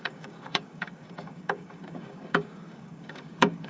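Sharp, irregular clicks and taps, about nine in four seconds and loudest near the end, as bulb sockets are twisted and handled in the gauge cluster of a 1988 Chevrolet Suburban.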